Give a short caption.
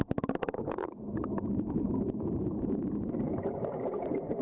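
Muffled water sound recorded underwater while swimming in a flooded cave, with gurgling and many sharp clicks and knocks.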